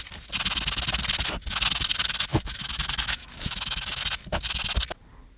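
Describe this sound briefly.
Hand scrubbing of a cast-metal electric water pump part with an abrasive, cleaning it back to bright metal. A few knocks and handling clicks come first.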